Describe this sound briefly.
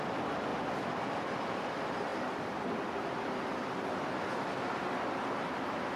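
Steady outdoor rushing noise on an open elevated railway platform: wind, with a Docklands Light Railway train running away round the curved viaduct.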